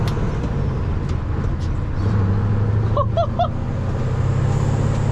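Scania 530 V8 lorry engine pulling steadily, heard from the cab, easing briefly about one and a half seconds in and then picking up again. A faint high turbo whistle comes in over the engine in the second half.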